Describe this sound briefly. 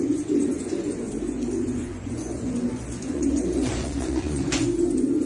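Many domestic pigeons cooing at once, their calls overlapping continuously, with a few brief wing flaps.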